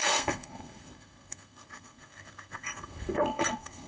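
Pencil writing on a paper notebook: a short scratchy stroke at the start, a quiet gap, then a few more pencil strokes near the end.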